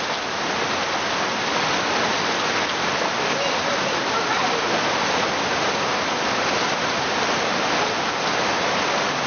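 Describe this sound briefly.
Heavy rain pouring down in a steady, unbroken hiss.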